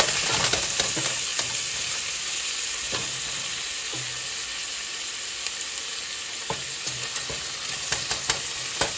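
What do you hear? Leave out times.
Ground beef sizzling as it browns in a stainless steel pot, with a wooden spoon scraping and clacking against the pot as it is stirred.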